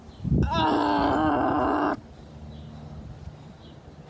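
A person's voice making a wordless groaning cry, about a second and a half long, which cuts off suddenly. It is the voicing of a plush toy in a play fight.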